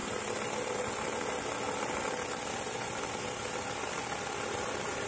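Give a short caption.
Small lapidary trim saw running.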